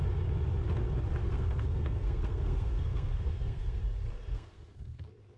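Wind rushing over an action-camera microphone, with road noise, on a road bike being ridden. It makes a steady low rumble that drops away sharply about four seconds in.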